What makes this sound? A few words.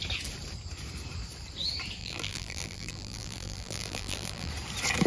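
animal calls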